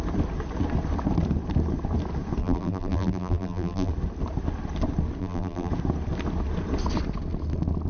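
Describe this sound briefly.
Wind buffeting the microphone of a mountain bike's action camera while riding over a rough, stony dirt track, with steady tyre rumble and frequent clicks and rattles from the bike.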